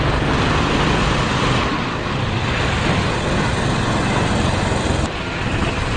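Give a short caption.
Motorcycle riding along a road: the engine running under steady wind noise on the camera's microphone.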